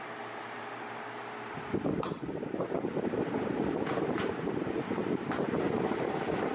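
Mondial Maxi Power 40 cm 140 W oscillating table fan running, working normally after being reassembled: a steady motor hum with a few fixed tones. About one and a half seconds in, as the oscillating head swings round to face the front, it turns into a much louder, fluttering rush of air. A few sharp ticks come through the rushing air.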